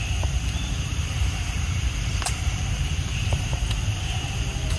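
Outdoor background: a steady low rumble with a steady high insect drone, and one sharp click about two and a half seconds in.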